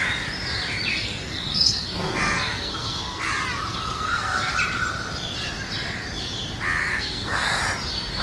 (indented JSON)
{
  "title": "Chittaranjan Colony, Kolkata, West Bengal, India - Early morning sounds from the roof of my flat, Kolkata",
  "date": "2018-04-15 05:30:00",
  "description": "The mic is placed on the roof of my flat. You hear lots of birds, mostly, crows, cuckoos, doves, sparrows etc., distant train horns, ac hum, and occasional traffic. Summers are normally busy from early mornings.",
  "latitude": "22.49",
  "longitude": "88.38",
  "altitude": "9",
  "timezone": "Asia/Kolkata"
}